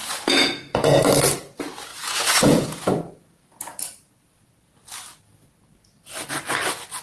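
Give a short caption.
A knife sawing through a lemon on a wooden cutting board in several short bursts of strokes, after a few knocks as the board is set down on a stone counter.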